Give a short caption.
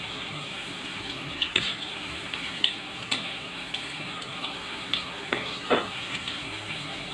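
Breaded chicken nuggets deep-frying in hot oil in a kadai: a steady sizzle of bubbling oil.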